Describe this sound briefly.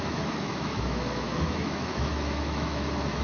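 Steady rush of water pouring over a river weir, with irregular low rumbling gusts of wind on the microphone.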